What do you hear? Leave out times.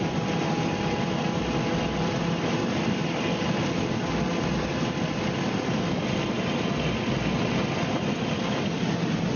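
Car engine running at low, fairly steady revs, heard from inside the cabin over loud road and wind noise.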